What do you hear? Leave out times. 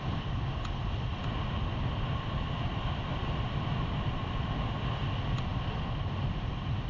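Wind rushing over a skier's camera microphone, with skis running on groomed corduroy snow.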